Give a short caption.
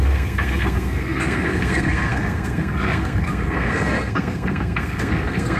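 Steady low rumble of a moving bus heard from inside its cabin: engine and road noise.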